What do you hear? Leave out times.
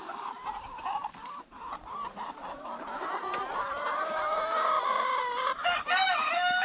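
A flock of chickens clucking and calling over one another, with a rooster crowing among them.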